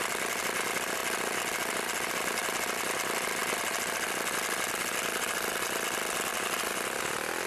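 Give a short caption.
OS FS-60 four-stroke glow engine with a wooden propeller idling steadily, its firing beats evenly spaced. It will not idle lower than about 3,150 rpm, which the mechanic puts down to a chip in the carburettor barrel that stops the throttle from closing fully.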